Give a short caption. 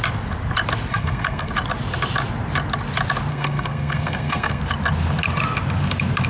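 Small irregular clicks and scrapes of a 1:34 scale diecast garbage truck's cart tipper and a miniature plastic trash cart being worked by hand, over a steady low hum.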